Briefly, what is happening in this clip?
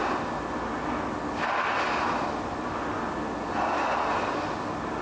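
A person's breathing while blowing up a large latex balloon by mouth.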